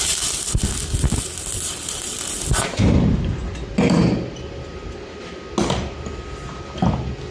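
Stick (arc) welding tacking a steel angle: the arc crackles and hisses for about three seconds, then stops. A few sharp metal knocks follow, spaced a second or two apart.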